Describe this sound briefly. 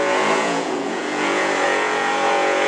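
Gas pickup truck engine running hard at high revs as it pulls a weight-transfer sled down the track.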